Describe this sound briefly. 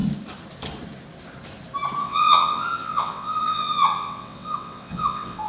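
Labradoodle puppies whining.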